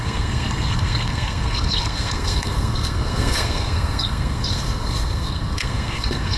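Outdoor ambience on a small pond: a steady low rumble of wind on the microphone, a few faint high bird calls, and two sharp clicks about three seconds apart as a baitcasting rod and reel are handled in an aluminium boat.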